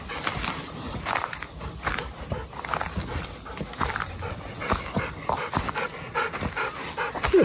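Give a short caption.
Golden retrievers panting, with irregular crunching and rustling of footsteps on dry leaf litter and twigs along a forest trail.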